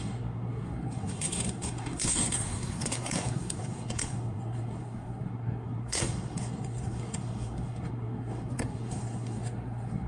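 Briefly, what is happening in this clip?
Plastic model kit parts clicking and rattling as they are handled and set down on a cutting mat, in scattered short bursts with a few sharper clicks, over a low steady hum.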